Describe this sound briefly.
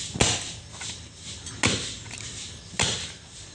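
A large broad-bladed knife chopping a big fish head on a wooden log block.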